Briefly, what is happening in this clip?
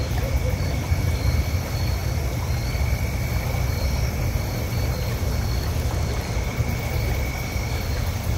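Night insects calling steadily: one continuous high thin trill, with a faster pulsed chirping above it, over a low steady rumble.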